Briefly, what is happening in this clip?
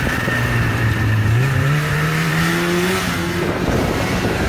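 Snowmobile engine running while riding.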